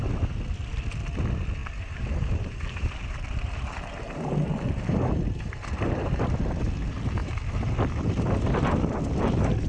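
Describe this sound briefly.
Wind buffeting an action camera's microphone on a descending Whyte G-170 mountain bike, with the rumble of its tyres on gravel and dirt and frequent knocks and rattles of the bike over bumps.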